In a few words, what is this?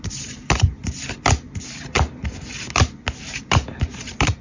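trading cards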